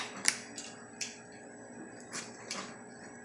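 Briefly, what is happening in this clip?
Box cutter blade slicing through the tape and cardboard of a shipping box: a string of short scratchy clicks at uneven intervals as the blade is drawn along.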